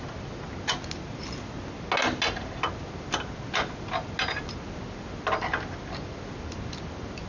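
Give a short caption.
Irregular clicks and small metallic clinks of a hand tool turning screws and a steel wall bracket being fitted against an aluminium screen-frame profile, coming in short clusters with pauses between.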